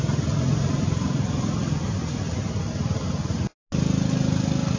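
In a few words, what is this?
vehicle engine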